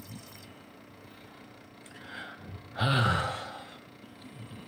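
A faint breath in, then a loud sigh about three seconds in, the voice dropping in pitch as it trails off, over a faint steady hum.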